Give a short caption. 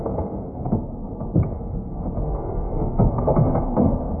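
Twin-shaft shredder's steel blades turning and crunching through a giant glitter-filled antistress ball, with dense crackling as the ball and its glitter are torn apart.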